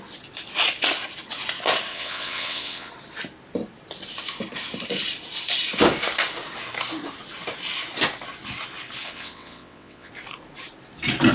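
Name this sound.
rustling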